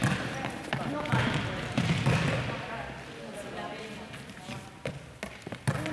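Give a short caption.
A ball being hit and bouncing on a sports-hall floor again and again, each knock echoing in the large hall, amid players' voices.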